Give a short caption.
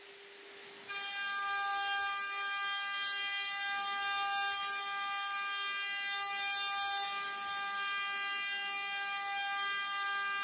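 CNC milling machine spindle running with a steady whine while the cutter mills a cast-iron workpiece, the cut adding a loud, high, ringing metal-cutting noise.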